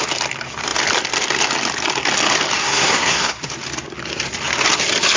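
Sheets of baking parchment crinkling and rustling under the hands as rolled shortcrust pastry is pressed into a tart ring and the top sheet is peeled away.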